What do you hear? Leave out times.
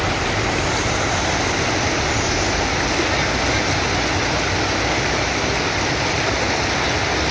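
Muddy floodwater running across a street as a shallow urban river, a steady rush of flowing water.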